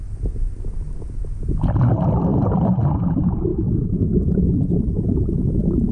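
Muffled underwater rumble picked up through a GoPro housing. About one and a half seconds in comes a rushing burst of bubbling that fades over a couple of seconds, like a diver's exhaled air venting from a scuba regulator.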